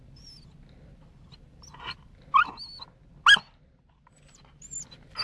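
A terrier gives a few short, sharp barks, two of them loud about two and a half and three and a half seconds in, with softer ones before and after. It is barking at a rabbit's burrow while hunting.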